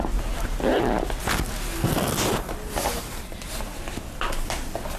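Inside a Tokyu 8500-series commuter car: passengers shuffling and rustling, in several short noisy bursts in the first couple of seconds, then scattered light clicks, over a low steady hum.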